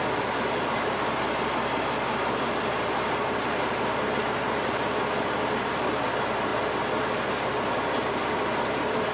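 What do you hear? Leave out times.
Heavy diesel machinery running steadily at working speed during a winch recovery.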